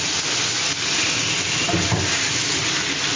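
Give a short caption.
Chicken pieces sizzling in a nonstick frying pan, stirred with a wooden spatula: a steady hiss with a few scrapes and knocks of the spatula against the pan.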